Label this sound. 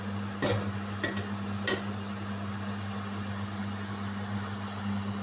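tagine lid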